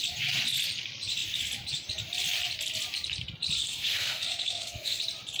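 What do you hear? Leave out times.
Dense insect chorus.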